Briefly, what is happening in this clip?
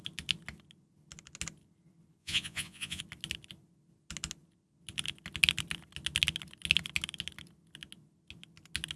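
Typing on a Think6.5 V2 aluminium 65% mechanical keyboard with lubed and filmed Mauve linear switches and PBT keycaps: a rapid, irregular run of keystrokes with a few brief pauses.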